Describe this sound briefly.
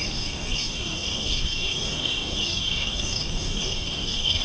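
Insects calling: a steady high trill.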